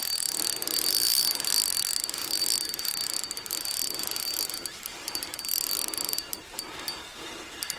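Spinning reel being cranked, its gears whirring in a steady rhythm as a lure is retrieved. A constant high-pitched cricket trill runs behind it.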